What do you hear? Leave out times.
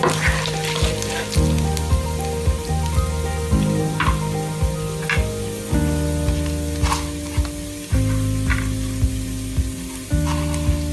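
Chopped ginger and black peppercorns frying in hot oil in a nonstick pan: a steady sizzle scattered with sharp pops and spatters.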